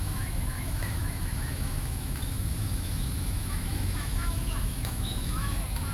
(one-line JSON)
{"title": "Perfection park, Taipei City - park", "date": "2012-06-23 07:55:00", "description": "Standing next to the embankment, Sony PCM D50 + Soundman OKM II", "latitude": "25.10", "longitude": "121.54", "altitude": "14", "timezone": "Asia/Taipei"}